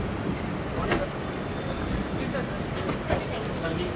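Range Rover SUV engine idling, a low steady rumble, with a few sharp clicks: one about a second in and two close together near three seconds.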